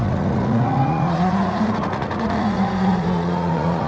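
Demolition derby car engine revving hard under load as it pushes against another car. The pitch climbs over the first two seconds, holds high, then drops away near the end, with a brief clatter of knocks about two seconds in.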